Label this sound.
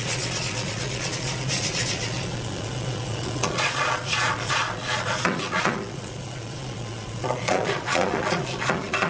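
scrub brush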